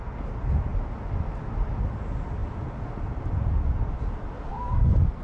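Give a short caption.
Wind buffeting the microphone as a low, uneven rumble.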